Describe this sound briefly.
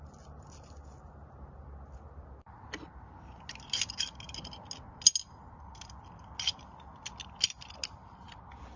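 Food-prep handling sounds: scattered clicks, scrapes and knocks from garlic being cut on a wooden board and crushed in a metal garlic press.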